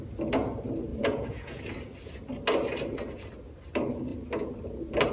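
Wooden stir stick stirring thin wood stain in a metal gallon can, giving about five light knocks and taps roughly a second apart as the stick strikes the side of the can.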